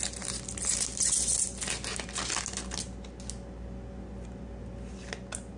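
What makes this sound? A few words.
booster pack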